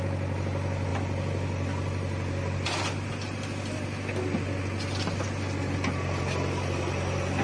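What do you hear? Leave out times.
JCB 3DX backhoe loader's diesel engine running steadily while it works. A few short knocks stand out as the bucket digs and dumps soil into a steel tractor trolley.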